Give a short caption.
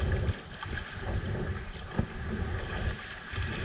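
Sea kayak under way in a strong wind: wind rumbling and buffeting on the microphone in irregular gusts, over water splashing around the hull.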